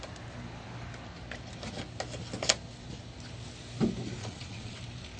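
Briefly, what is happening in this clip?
Sharp plastic clicks and a knock as the coolant jug and the expansion tank cap are handled.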